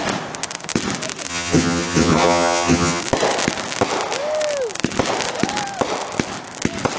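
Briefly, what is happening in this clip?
Multi-shot aerial fireworks going off.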